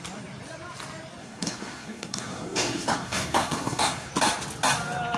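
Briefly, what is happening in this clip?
Tennis balls struck by rackets during a doubles rally.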